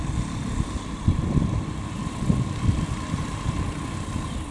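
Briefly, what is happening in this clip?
Engine of a flex-wing microlight trike idling with its pusher propeller turning.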